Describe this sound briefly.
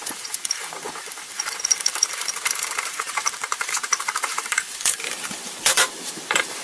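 Silicone spatula scraping and pressing thick blended pepper sauce through a mesh strainer into a glass jar.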